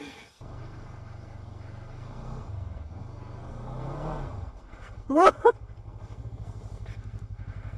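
Hunter Maverick 500 motorcycle engine pulling up a loose black lava slope, its revs rising and then dropping away about four seconds in as the bike goes down. The rider gives a short rising cry. The engine is then left idling with an even pulsing beat.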